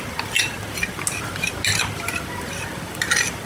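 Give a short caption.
Metal spoon clinking and scraping against a ceramic bowl as its contents are scooped into a cooking pot.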